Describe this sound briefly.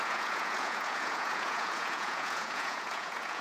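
Audience applauding.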